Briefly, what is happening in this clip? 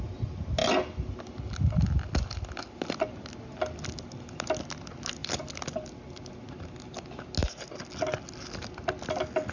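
Small cardboard die-cast toy-car box being handled and opened by hand: scattered taps, clicks and rustles of cardboard, with some tearing of the box's seal.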